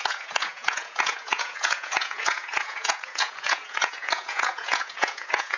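Audience applauding: a dense, irregular patter of many hands clapping that keeps up without a break.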